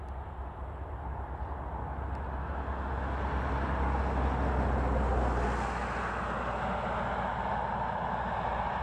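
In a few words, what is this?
jet airliner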